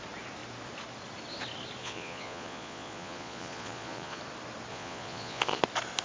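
Outdoor ambience: a steady background hiss with a faint bird-like chirp about one and a half seconds in, then a quick run of four or five sharp clicks near the end.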